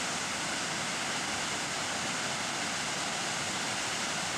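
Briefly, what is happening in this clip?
Whitewater of a standing river wave rushing steadily, close to the microphone at water level.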